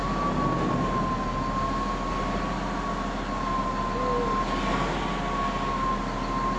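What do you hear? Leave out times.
A crane running while it hoists a large steel duct, a steady high whine over a low engine hum, with a few short squeaks.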